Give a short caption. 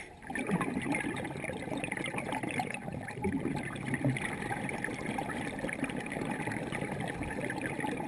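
Muffled underwater rumble heard through a camera housing.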